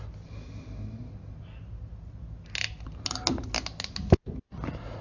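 Ratcheting hand crimping tool clicking through its ratchet as it crimps a ferrule onto a stranded wire: a quick run of sharp clicks about three seconds in, lasting under two seconds.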